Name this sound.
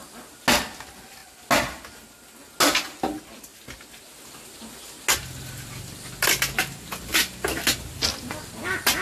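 knocking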